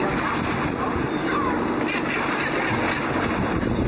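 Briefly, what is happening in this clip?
A boat's engine running steadily under the rush and splash of sea water along the hull, with wind buffeting the microphone.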